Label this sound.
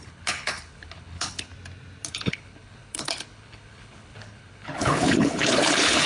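toilet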